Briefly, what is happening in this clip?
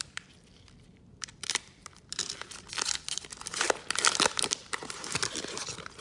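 Trading card pack wrapper torn open by gloved hands.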